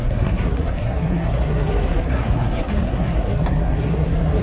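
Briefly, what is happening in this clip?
Off-road 4x4's engine running under way over a rough dirt track, with road rumble and wind. The engine note steps down and up a few times.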